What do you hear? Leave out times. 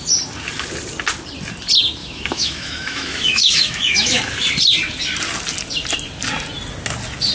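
Hands squishing and kneading raw duck meat with onions and spice paste in a steel bowl.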